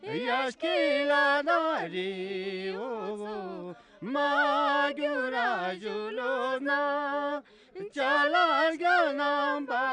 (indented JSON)
{
  "title": "5H7J+6C Leh - Leh - Ladak - Inde",
  "date": "2008-05-12 18:00:00",
  "description": "Leh - Ladak - Inde\ndans la cour d'une Guest House, un duo de musique folklorique.\nFostex FR2 + AudioTechnica AT825",
  "latitude": "34.16",
  "longitude": "77.58",
  "altitude": "3478",
  "timezone": "Asia/Kolkata"
}